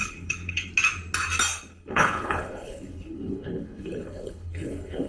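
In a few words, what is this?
spatula in pan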